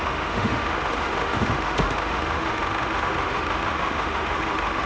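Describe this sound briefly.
Small motor of a miniature model tractor running steadily as it drives its paddle wheels through wet mud.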